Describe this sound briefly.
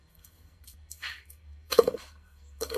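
Pieces of ginger and garlic dropped into an empty stainless steel pot.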